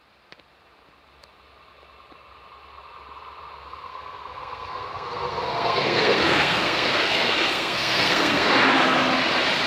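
An erixx regional train passing over a level crossing. Its wheel and running noise swells over several seconds, stays loudest for about five seconds as it goes by, then drops away near the end as it pulls off.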